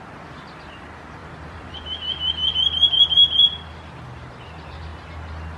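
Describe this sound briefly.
Common Iora (Aegithina tiphia) calling.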